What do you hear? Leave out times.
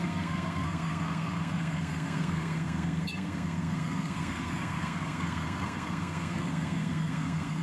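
Maxxi Bimo Evo Xtreme crawler combine harvester's diesel engine running steadily.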